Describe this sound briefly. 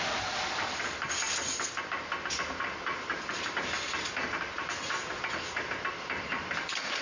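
Mechanical punch press running, stamping padlock plates out of steel strip with rapid, repeated metallic clanks over steady workshop machine noise.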